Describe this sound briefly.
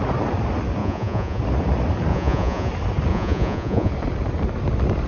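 Strong wind buffeting the microphone: a loud, steady low rumble that swamps the audio.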